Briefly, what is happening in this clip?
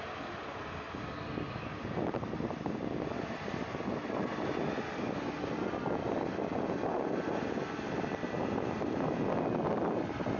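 CAT 320D hydraulic excavator's diesel engine working under load as it digs and swings.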